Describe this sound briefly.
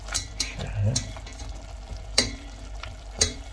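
Black tongs stirring pieces of meat in a stainless steel pot, with about half a dozen sharp knocks of the tongs against the pot over a faint steady sizzle of the meat cooking in oil and its juices.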